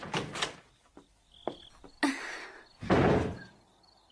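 A door shutting with a thud about three seconds in, after softer knocks and rustling in the first couple of seconds.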